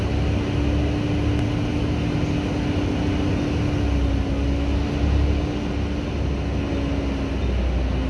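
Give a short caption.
Volvo B7TL double-decker bus running along the road, heard from the upper deck: a low rumble under a steady drivetrain whine, the 'hoover' sound, which sags in pitch and comes back up a few times as the bus slows and picks up again.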